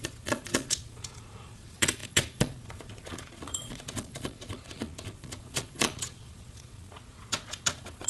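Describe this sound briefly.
Irregular small clicks and ticks of a Phillips screwdriver turning out a laptop's metal display hinge screws, with a few louder clusters of clicks.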